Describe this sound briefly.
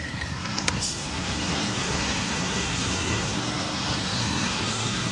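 City street traffic: motor vehicles running, with frequent sharp clicks and rattles through the first two-thirds.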